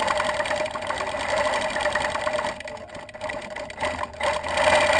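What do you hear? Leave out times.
Gammill longarm quilting machine stitching continuously as it is guided through free-motion feather quilting, a steady motor-and-needle running sound.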